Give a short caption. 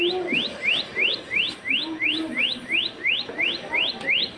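Recorded bird calls played from a museum exhibit display.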